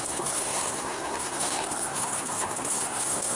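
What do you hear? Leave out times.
Rustling and scuffling in grass around German shepherd puppies.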